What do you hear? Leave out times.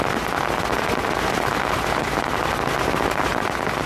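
Heavy rain pattering on a camping tent and tarp, a dense patter of individual drops.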